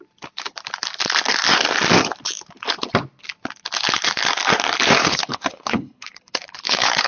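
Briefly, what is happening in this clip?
Foil-lined trading-card pack wrappers being crinkled and torn open, with cards handled and stacked, in irregular bursts of crackling.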